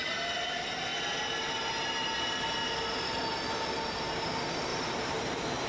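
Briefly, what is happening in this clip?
An ICE high-speed train rolls into the station past the platform. Its running gear gives off several steady whining and squealing tones that slide in pitch.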